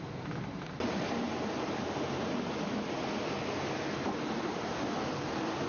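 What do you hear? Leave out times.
Rushing mountain river water tumbling over rocks in rapids.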